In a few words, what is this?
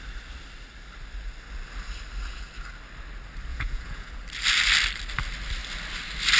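skis on snow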